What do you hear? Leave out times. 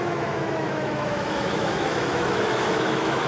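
Fire trucks' mechanical sirens winding up and coasting down.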